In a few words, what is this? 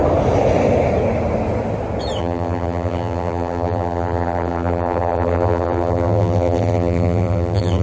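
bird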